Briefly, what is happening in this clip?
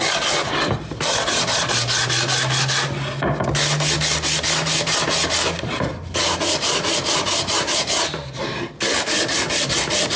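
Hand sanding: sandpaper wrapped around a wooden block rubbed in quick back-and-forth strokes against a round wooden board and its edge.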